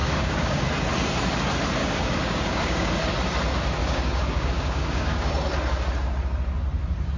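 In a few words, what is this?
wood chipper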